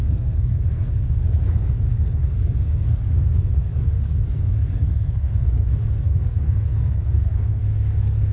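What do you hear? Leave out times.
Steady low rumble of wind and road noise from a vehicle carrying the camera alongside cyclists at riding speed.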